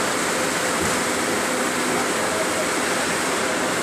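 Steady, loud rushing noise of a Hyundai 220LC crawler excavator's diesel engine working as the machine climbs its tracks onto a tilted truck bed. Faint steady tones sit under the noise.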